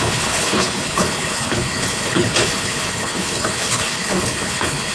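Wooden spatula stirring shredded cabbage in an aluminium pot, knocking against the pot in irregular sharp clicks, the loudest about two and a half seconds in, over a steady sizzling hiss from the pot.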